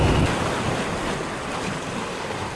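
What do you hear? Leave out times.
Small sea waves breaking and washing up a sandy beach, the surf swelling and easing, with wind rumbling on the microphone.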